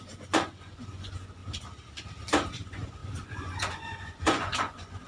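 Sharp mouth clicks and lip smacks of people chewing while eating with their hands, a handful of separate clicks a second or two apart.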